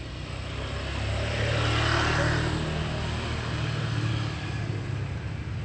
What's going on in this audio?
Soundscapes > Urban
distant and passing motorcycles baskoro 01
Ambient recording of distant motorcycle traffic recorded from a side street nearby a main road in the Baskoro area of Tembalang, Semarang City. The sound of a motorcycle passing by me can be heard in the end at around #00:14.
distant-traffic, field-recording, motorcycles, street, traffic, urban